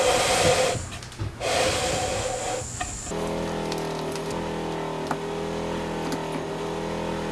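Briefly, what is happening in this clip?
Workshop power-tool sounds: a cordless drill-driver running in short bursts along with a few knocks.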